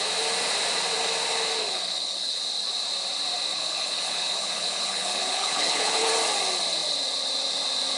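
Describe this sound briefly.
Motor vehicle engines running and revving.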